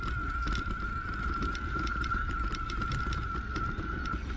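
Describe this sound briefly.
Mountain bike rolling over a rutted dirt track: a low wind rumble on the handlebar camera's microphone, tyre noise, and frequent rattles and knocks from the bike. A thin, steady whine comes and goes several times.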